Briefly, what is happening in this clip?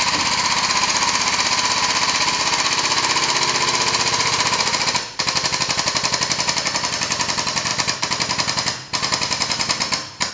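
Rapid, steady mechanical chatter from the frame rack's air-driven hydraulic pump as the chain pull on the bent frame rail is tightened.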